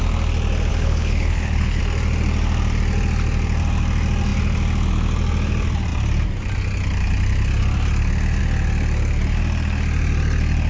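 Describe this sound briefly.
Engine sound running steadily.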